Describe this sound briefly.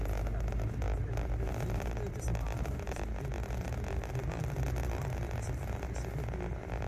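Car driving through town traffic, heard from inside the cabin: a steady low engine and road rumble.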